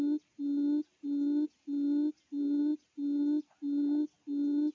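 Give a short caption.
Quail call used as a trap lure.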